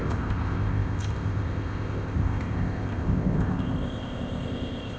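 Low, steady rumble of a vehicle engine, with faint pitched humming in its second half and a few faint clicks.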